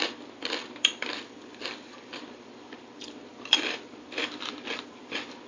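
Close-up chewing of crunchy food, with irregular crisp crunches about twice a second; the sharpest comes about three and a half seconds in.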